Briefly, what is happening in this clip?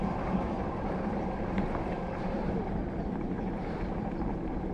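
Electric mountain bike rolling along a dirt forest track: steady tyre and riding noise with rattle, and a few sharp clicks here and there.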